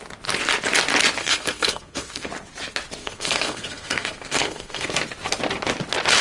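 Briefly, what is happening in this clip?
Paper envelope being handled and torn open.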